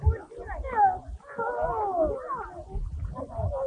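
Distant voices of people at a swimming beach, with shouts and calls rising and falling in pitch, over irregular low rumbling of wind on the microphone.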